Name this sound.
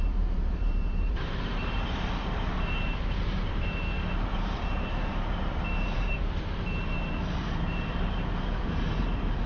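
backup alarm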